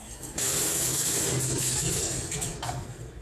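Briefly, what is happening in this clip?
Commercial entrance door being opened with a tool worked at its lever-handle latch.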